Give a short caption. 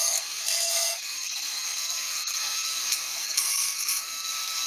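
Restored Hunter bench grinder running with a steady whine, with a metal tool pressed against the grinding wheel in several short bursts of grinding.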